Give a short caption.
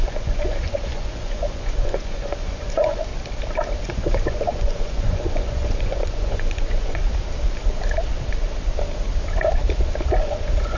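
Underwater sound picked up by a camera held in shallow seawater.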